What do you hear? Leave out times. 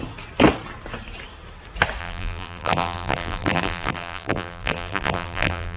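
Rubber concrete stamping mats slapping against a wet stamped slab as workers step on and tamp them.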